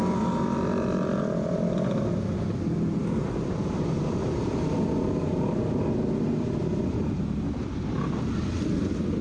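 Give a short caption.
Motorcycle engine running steadily while riding.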